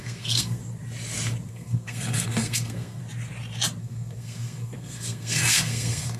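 Tarot and oracle cards being handled and slid across a tabletop: about half a dozen short, soft brushing scrapes, over a steady low hum.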